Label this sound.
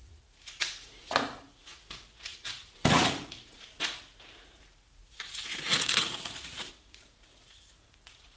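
plastering trowel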